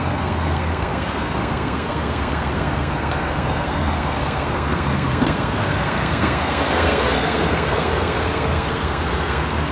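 Steady road traffic noise with a low engine hum from nearby vehicles, and a single sharp click about five seconds in.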